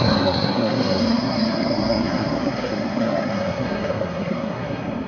S Friedrichstraße, Mitte, Berlin, Deutschland - S Friedrichstraße track 2, Berlin - train passing
S Friedrichstraße track 2, Berlin - train passing. [I used the Hi-MD-recorder Sony MZ-NH900 with external microphone Beyerdynamic MCE 82]